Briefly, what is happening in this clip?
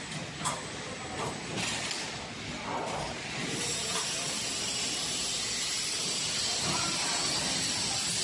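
Factory packing-line machinery with short knocks and clatter.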